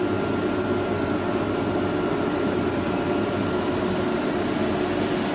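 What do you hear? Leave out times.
CNC wood router with a saw-blade unit and dust extraction running, a steady loud machine noise.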